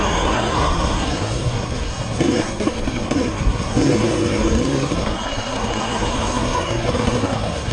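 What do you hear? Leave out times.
Dirt bike engine under way, its pitch climbing and dropping over and over as the throttle is opened and closed.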